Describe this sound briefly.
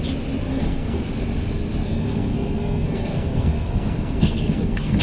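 Interior sound of a 2019 MAN 18.310 city bus with its MAN E2866 straight-six CNG engine and Voith automatic gearbox, running with a steady low drone. Short rattles and clicks from the bodywork come and go throughout.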